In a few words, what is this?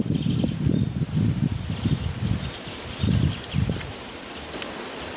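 wind and birds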